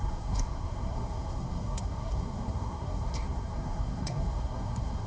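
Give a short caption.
Steady low outdoor background with a few faint high clicks.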